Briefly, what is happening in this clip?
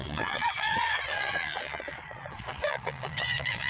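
Many roosters crowing over one another, near and farther off, with some clucking in between.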